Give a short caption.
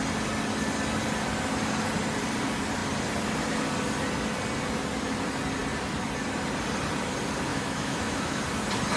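TCM horizontal hydraulic baler line running.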